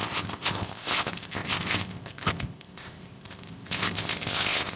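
Baseball card pack wrappers being torn open and crinkled, in a run of scratchy rustles that is busiest about four seconds in.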